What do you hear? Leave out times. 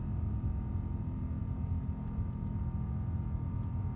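Rolls-Royce Trent XWB turbofans of an Airbus A350 at full takeoff thrust, heard from inside the cabin: a loud, steady rumble with a steady high tone running through the climb-out.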